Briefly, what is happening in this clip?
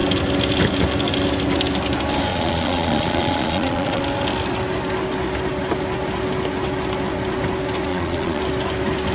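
Bay-Lynx volumetric concrete mixer running while it mixes dry concrete: a steady engine and machinery drone with a gritty churning noise.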